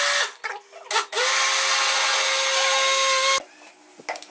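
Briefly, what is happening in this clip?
Electric blender motor running steadily under the load of ghee and powdered sugar being creamed.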